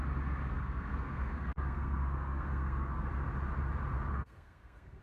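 Car driving along a road, a steady drone of engine and road noise heard inside the cabin. About four and a half seconds in it drops suddenly to a much quieter hum.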